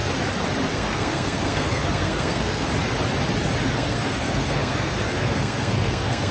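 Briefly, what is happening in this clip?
Heavy rain falling steadily, an even, dense hiss that never lets up.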